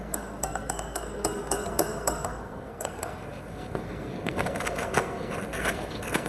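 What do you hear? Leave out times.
A stirrer clinking and tapping irregularly against the wall of a small glass beaker as cold-setting mounting powder and liquid are mixed into a paste that is starting to set.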